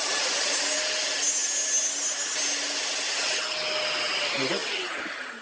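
Festool plunge router running and cutting a 5 mm deep circle into a wooden workpiece, its guide bush run around a circular template. The motor starts at once and is switched off about four and a half seconds in, its pitch falling as it winds down.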